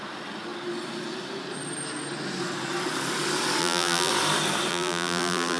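Steady vehicle noise, growing slowly louder, with a faint low hum running through it.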